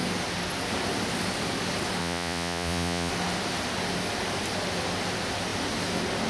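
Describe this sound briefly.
Steady hiss of room background noise with a low electrical hum, broken a few times by brief, faint voices.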